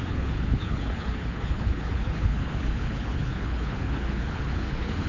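Urban road traffic: cars running along a city street, a steady low rumble.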